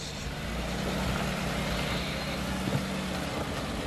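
Jeep Wrangler Rubicon's engine running steadily at low revs as it crawls slowly over rocks.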